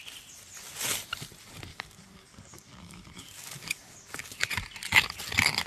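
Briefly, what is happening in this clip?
Forest soil and dry leaf litter being dug and scraped by hand with a small digging tool.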